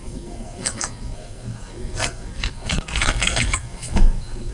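Computer keyboard typing: scattered keystrokes, with a quick run of several about halfway through.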